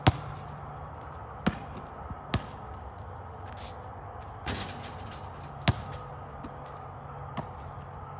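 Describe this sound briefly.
A basketball smacking on an asphalt driveway and into players' hands.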